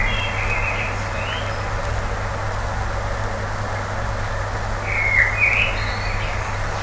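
A songbird singing two short warbled phrases with quick pitch glides, one at the start and another about five seconds in, over steady background noise with a low hum.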